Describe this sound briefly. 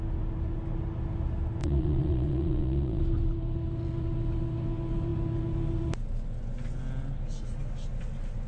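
Steady low rumble of a coach bus's engine and road noise heard from inside the cabin.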